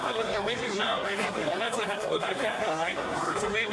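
Crowd chatter: many voices talking at once, steady and loud throughout.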